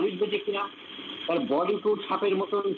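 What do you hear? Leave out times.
Speech only: a lecturer talking on without a break.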